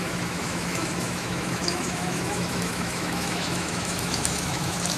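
Flour-coated chicken leg deep-frying in hot oil: a steady sizzle with scattered crackles and pops, more of them in the second half.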